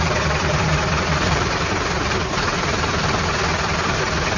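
Steady engine-like drone, as of a vehicle idling, under a constant hiss.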